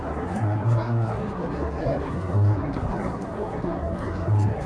Waterloo Bridge South Bank (Stop N), South Bank, London, UK - Extinction Rebellion easter 2019: police helicopters and gongs
Large demonstrations often create strange surreal moments and the extinction rebels are particularly inventive. Three large Chinese gongs have been brought to Waterloo Bridge to add to the trees, plants, beautiful coloured paper insects and everything else. Their sound blends with the people, bass sound system and police helicopters overhead.